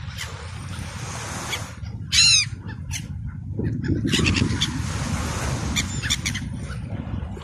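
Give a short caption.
A flock of gulls calling.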